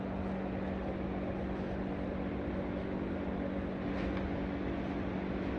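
Steady mechanical hum with a constant low drone.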